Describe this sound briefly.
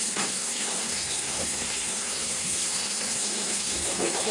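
Bathroom sink faucet running steadily into the basin, with a few short clicks along the way.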